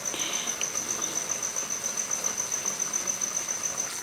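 A cricket trilling faintly and steadily: a high, rapidly pulsing tone.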